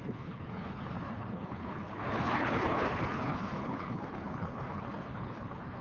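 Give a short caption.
Road traffic on a busy highway: a steady rumble of vehicles with wind on the microphone, vehicles passing close a few times.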